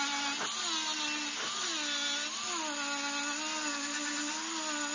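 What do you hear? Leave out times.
Angle grinder with a wire cup brush scouring rust off a cast-metal electric motor end cover. Its motor whine sags and recovers over and over as the brush is pressed onto the metal and eased off.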